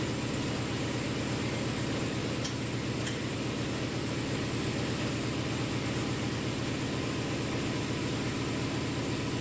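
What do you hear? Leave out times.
Air-powered vacuum lifter running.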